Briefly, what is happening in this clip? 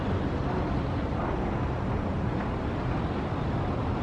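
Steady hum of distant city traffic heard from above, an even low rumble with no single vehicle standing out.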